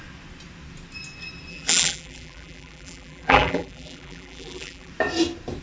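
Cookware knocking while oil goes into a wok and the wok is handled on the stove: two sharp clanks about a second and a half apart, then a few lighter knocks near the end.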